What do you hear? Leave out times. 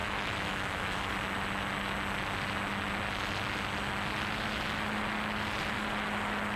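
Propeller aircraft motor heard from on board, a steady drone over rushing wind noise.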